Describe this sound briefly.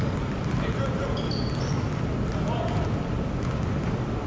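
Several basketballs being dribbled at once on a hardwood gym floor: a busy, irregular patter of overlapping bounces.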